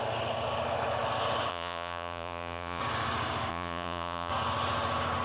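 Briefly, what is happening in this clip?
EMD G26CW-2 diesel locomotive climbing a grade under power, its 16-cylinder EMD 645 two-stroke diesel running with wheel and flange noise and growing steadily louder as it approaches.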